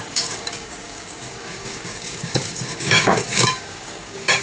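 A knife scoring the scaly skin of a whole raw sea bass on a plate: low scraping and crackling, with a few sharp clicks and scrapes about three seconds in and again near the end.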